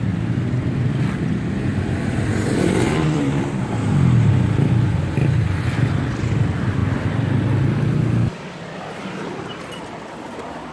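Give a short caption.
Road traffic: motorbikes and cars passing close by over a steady low engine drone.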